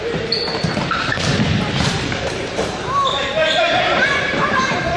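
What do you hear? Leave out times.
Players shouting and calling to each other during an indoor futsal game, with scattered thuds of the ball being kicked and bouncing on the wooden gym floor, in an echoing hall.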